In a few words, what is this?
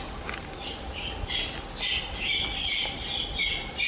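monkey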